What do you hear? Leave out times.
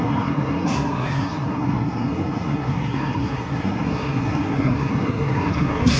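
City transit bus's diesel engine running and passing close, over street traffic.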